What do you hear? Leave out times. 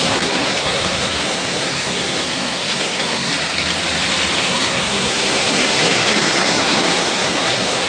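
Motorised LEGO train rolling on plastic LEGO track, heard close up from a camera riding on a wagon: a fast, dense rattle of plastic wheels on the track.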